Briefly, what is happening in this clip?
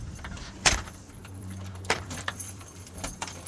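A bunch of keys jangling and clicking against a front-door lock as the door is unlocked, many small metallic rattles and clicks over a steady low hum.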